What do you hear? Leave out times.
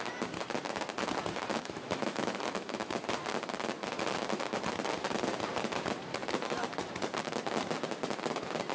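Fireworks going off in a dense, unbroken barrage of crackling reports, many overlapping with no pause.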